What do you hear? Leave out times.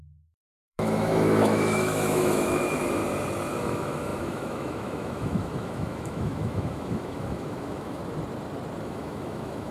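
City street traffic.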